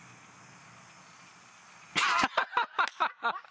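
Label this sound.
laughter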